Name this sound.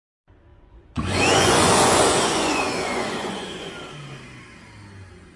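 hand dryer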